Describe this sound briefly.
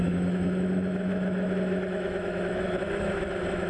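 Multirotor drone's electric motors and propellers heard from its own on-board camera.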